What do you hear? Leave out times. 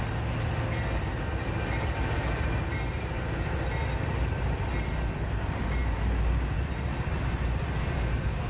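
A diesel-hauled freight train of boxcars rolling slowly past close by, with a steady low rumble from the locomotive and wheels.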